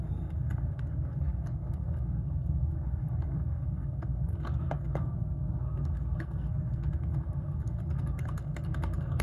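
Boar-bristle shaving brush whipping thick shaving-soap lather in a glass bowl: a steady swishing with many small wet clicks and crackles, which come thickest near the end. A low steady hum runs underneath.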